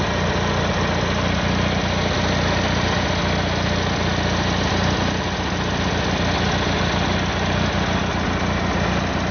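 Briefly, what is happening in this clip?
Kohler Magnum 18 hp two-cylinder vertical-shaft engine on a riding mower, running steadily.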